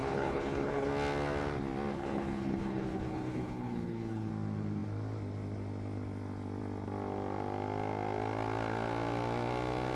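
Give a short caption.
Suzuki GSX 150 cc single-cylinder motorcycle engine running through a short Pro Liner aftermarket exhaust, heard from the rider's seat while riding. Its pitch rises and falls with the throttle and breaks off several times, like gear changes. The note is deep and solid, not tinny.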